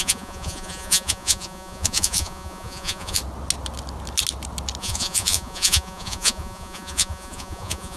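A plastic Bakugan toy's hinged parts clicking and snapping as it is folded by hand into its ball shape: irregular sharp clicks, the loudest bunched about four to five seconds in.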